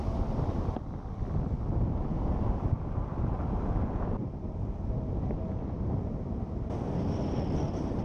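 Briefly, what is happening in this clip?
Wind buffeting the microphone of an action camera held out of a moving car's window, over low road and engine rumble.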